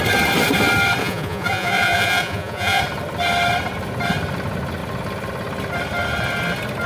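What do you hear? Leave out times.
Sonalika DI 745 III tractor's three-cylinder diesel engine running under load while it drives a rear rotary tiller through the soil.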